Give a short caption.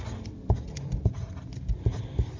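Graphite pencil writing numbers on a paper sheet: irregular short scratches and light taps of the point as each digit is written.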